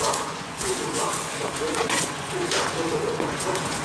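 Light handling noise from an aluminium gearbox casing being turned over by hand, with a few sharp clicks and knocks, the clearest about two seconds in.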